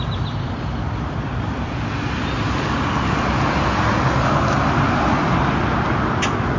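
Outdoor traffic noise: a vehicle passing, building to a peak in the middle and easing off. A brief rapid ticking at the start and a few sharp clicks near the end.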